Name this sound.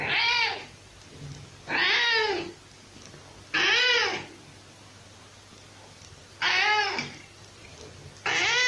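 cat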